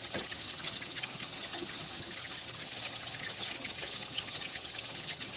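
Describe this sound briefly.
Panko-breaded pieces deep-frying in a wok of hot oil: a loud, steady, dense sizzle of fine crackling.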